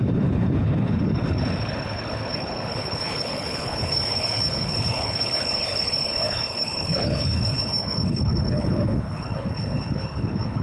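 Coaches of a steam-hauled passenger train rolling past, with a steady high-pitched wheel squeal that starts about half a second in and holds almost to the end, over the low rumble of the train.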